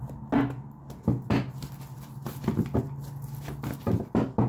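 About eight sharp taps and knocks, irregularly spaced, as things are handled and set down on a tabletop, over a faint steady hum.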